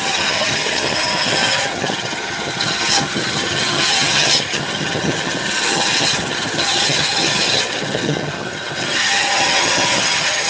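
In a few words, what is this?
power tool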